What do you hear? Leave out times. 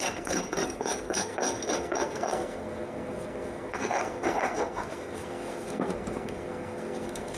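Helgoland flint being knapped: sharp, glassy clicks and chinks of the worked stone.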